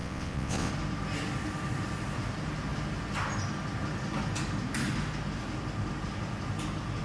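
Steady low machine hum of factory equipment, with half a dozen short sharp clicks and rustles scattered through it.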